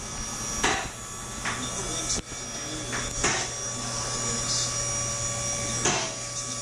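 Shop work on a car's exhaust: several sharp metal knocks, hammer-like and irregularly spaced, over a steady low hum.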